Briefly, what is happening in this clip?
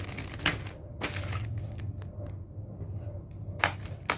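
Paper booklets and a plastic accessory bag rustling and crinkling as they are handled, with a few sharp clicks and taps.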